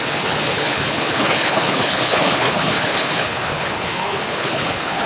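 Steady hiss of artificial rain pouring down over stage lighting fixtures.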